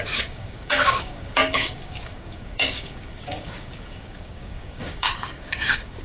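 Metal ladle scraping and clinking against a black wok and a steel bowl as curry is scooped out and served. There are about five sharp clinks with softer scrapes between them; the sharpest comes about halfway through.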